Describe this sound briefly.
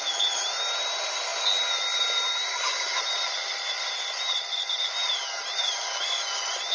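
Small high-speed power tool running steadily, its high whine dipping briefly in pitch again and again as it is pressed into the work.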